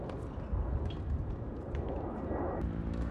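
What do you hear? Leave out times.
Tennis ball being struck by racquets and bouncing on a hard court.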